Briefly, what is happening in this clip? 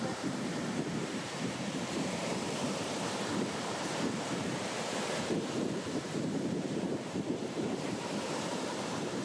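Black Sea waves breaking steadily on the shore, with wind buffeting the microphone.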